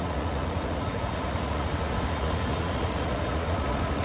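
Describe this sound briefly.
Several diesel freight locomotives running in multiple, with their heavy train behind them, approach steadily. There is a low engine rumble with a steady high whine over it, and the sound grows louder as they come closer.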